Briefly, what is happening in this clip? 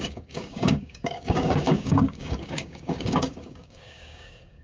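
Plastic makeup items clattering and knocking together as they are rummaged through by hand.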